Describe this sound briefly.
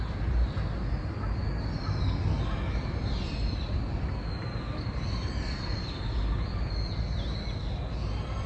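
Several small birds chirping and calling, many short overlapping chirps throughout, over a steady low background rumble.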